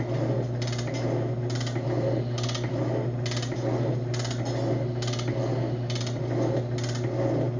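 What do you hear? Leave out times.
Ammco 7-inch metal shaper running under power, taking a cut with a carbide tool.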